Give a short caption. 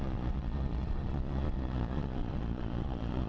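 Motorcycle riding at road speed on wet asphalt: engine running steadily under wind rush on the microphone.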